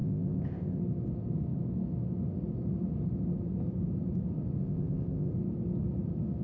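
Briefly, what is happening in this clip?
Jet airliner cabin noise while taxiing: a steady low rumble with a faint steady hum.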